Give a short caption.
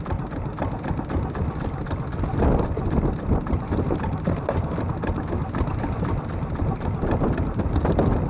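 Wind and choppy sea around a small outrigger fishing boat.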